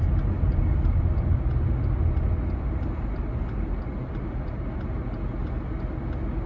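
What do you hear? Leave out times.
Car interior road noise.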